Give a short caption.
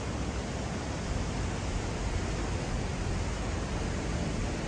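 Waterfall: a loud, steady rush of falling water with no break or change.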